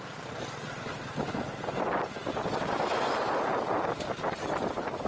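Ride noise from the passenger seat of a motorbike-drawn tuk-tuk moving along a street: the motorbike's engine running under a steady rush of road and traffic noise, with a few light rattles. The sound fades in over the first second or two.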